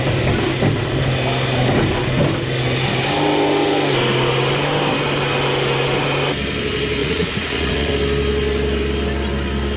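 Heavy diesel engines of crawler crane machinery running with a steady low hum. The engine note changes abruptly about three, four and six seconds in, and the sound cuts off just before the end.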